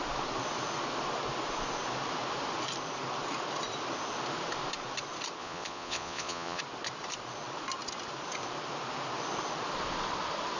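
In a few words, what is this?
fire starting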